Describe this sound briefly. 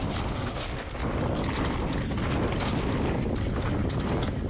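Wind buffeting the microphone of a handlebar-mounted camera while a mountain bike is ridden fast down a dirt trail. Tyre rumble runs under the wind, with frequent short knocks and rattles from bumps.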